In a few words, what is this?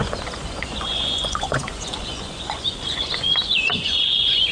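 water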